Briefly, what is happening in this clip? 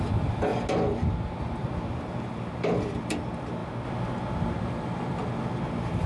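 A few sharp knocks and clatters as the opened casing of a split AC outdoor unit is handled, over a steady low rumble.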